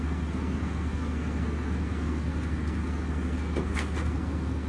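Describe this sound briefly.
Crane Carrier garbage truck's diesel engine idling steadily.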